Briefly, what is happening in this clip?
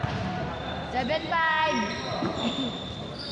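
A basketball bouncing on an indoor court floor a few times, with players' shouts and calls in a large gym.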